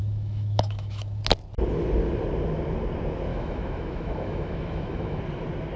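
A steady low hum with two sharp clicks, then, after a cut about one and a half seconds in, the even rumble of road traffic on a highway overpass.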